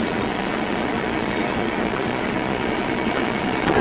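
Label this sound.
diesel locomotive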